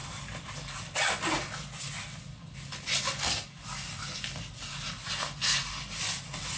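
Handling noise of charging cords and small plastic accessories being pushed into a small fabric case: light rustling and a few soft knocks, over a faint steady low hum.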